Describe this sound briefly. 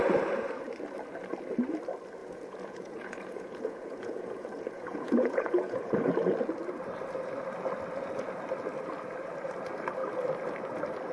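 Scuba regulator breathing heard underwater through the camera housing.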